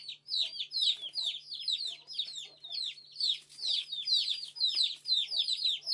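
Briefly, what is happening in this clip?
A brood of Aseel chicks peeping nonstop, many short, high, falling cheeps overlapping one another.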